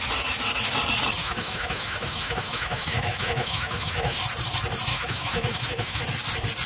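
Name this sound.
wire brush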